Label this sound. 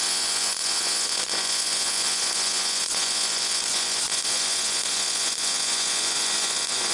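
welding arc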